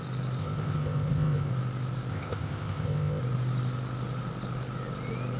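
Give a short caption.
Steady low electrical hum with a faint higher tone, picked up inside a nest box. Faint, high, short cheeps from the nestling tits come and go over it.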